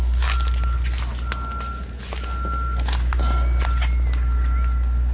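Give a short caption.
Insects chirring outdoors.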